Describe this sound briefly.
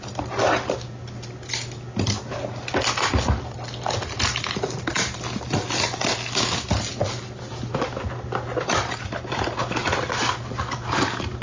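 Plastic shrink wrap being torn off a cardboard trading-card box and crinkled, with irregular crackles and snaps.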